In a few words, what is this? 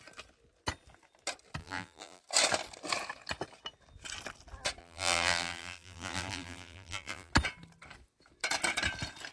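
hard objects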